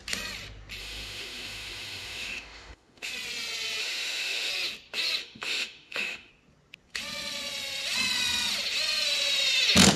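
Power drill-driver with a long Phillips bit driving wood screws into pre-drilled, countersunk holes in softwood. Its motor whines in runs of a few seconds as each screw goes in, with a few short trigger blips in the middle as a screw is seated. A loud knock comes right at the end.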